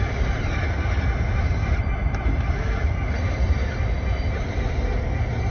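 Radio-controlled model bulldozer running, its electric drive motors and gears giving a steady mechanical whirr and rattle as it pushes sand.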